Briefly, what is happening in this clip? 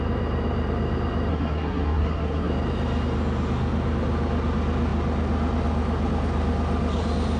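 CN freight train rolling past: diesel locomotive engines drone steadily.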